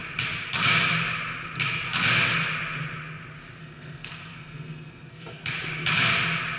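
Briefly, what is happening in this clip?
Volleyballs being hit: about ten sharp thumps at uneven intervals, each ringing on in the echo of a large sports hall.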